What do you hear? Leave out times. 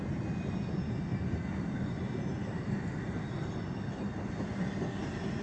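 CSX intermodal freight train rolling past.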